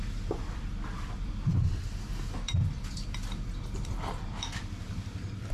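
Wooden chopsticks clicking and scraping against a ceramic bowl as rice and beans are stirred, with small scattered clinks. Two dull thumps about a second apart near the middle are the loudest sounds.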